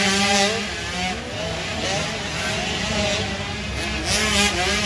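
Several 65cc two-stroke motocross bikes racing, their engines revving up and down together, pitch rising and falling as they accelerate and back off.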